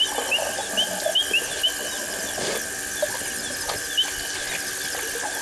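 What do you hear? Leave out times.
Night chorus of short, high chirping calls coming in quick bursts through the whole stretch, over a steady high-pitched hum.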